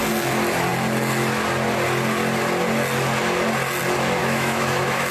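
Monster truck engine running at a steady, fairly constant pitch as the truck moves slowly across the arena floor, with a wide wash of arena noise under it.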